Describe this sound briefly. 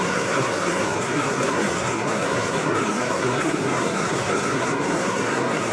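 An engine running steadily, an even hum that does not change.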